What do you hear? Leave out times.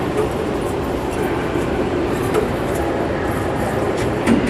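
Steady background rumble with a few light clicks.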